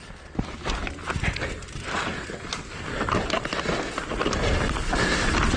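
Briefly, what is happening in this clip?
Mountain bike descending a rough trail at speed: tyres on dirt and rock, the bike rattling, a low rumble of wind and ground noise building up as the pace rises.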